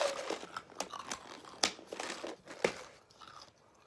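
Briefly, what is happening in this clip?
A person chewing and crunching a mouthful close to the microphone, with irregular crisp crunches.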